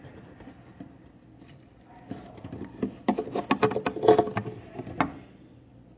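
Rapid clicks and knocks from handling a plastic cricket-carrier tube as it is moved about the tank. They come as a burst of several a second around the middle, with fainter rustling before it.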